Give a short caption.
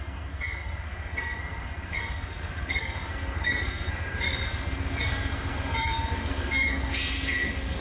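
Amtrak GE Genesis P42DC diesel locomotive pulling the Pennsylvanian passenger train in and close past, its engine rumble growing louder as it nears.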